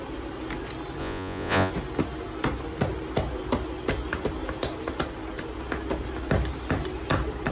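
Hand kneading and punching soft donut dough in a plastic bowl: irregular sharp slaps and knocks, sparse at first and then a few a second from about a second in.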